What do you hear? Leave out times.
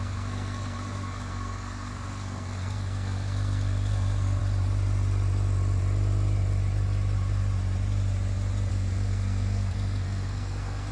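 Honda CBF1000A's inline-four engine idling steadily at an even pitch.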